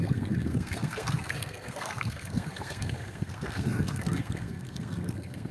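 Small wind-driven waves lapping and splashing against a rocky reservoir shore, in slow uneven swells.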